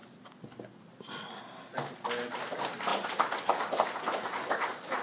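Footsteps of two men crossing a wooden stage floor, a run of irregular knocks starting about two seconds in.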